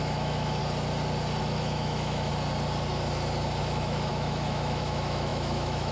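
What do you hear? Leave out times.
Portable band sawmill running, its engine working as the band blade cuts a board from a yellow birch cant.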